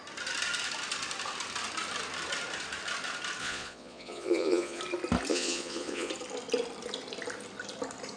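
Water splashing and trickling for a few seconds, then a sharp knock about five seconds in followed by lighter clatter.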